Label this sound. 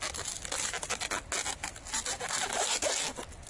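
cling film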